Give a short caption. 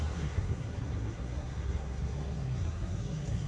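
Road traffic passing: a steady low rumble of engines that swells several times as vehicles go by.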